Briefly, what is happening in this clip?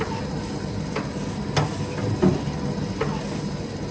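Multimatic MUS G four-row dough roll machine running: a steady mechanical hum with repeated sharp clicks and knocks.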